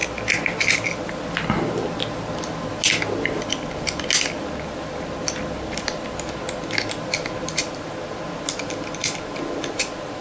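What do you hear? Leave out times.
Scattered small clicks and taps of plastic parts and a small screwdriver as a toy racing car's plastic chassis is taken apart by hand, irregular and quiet.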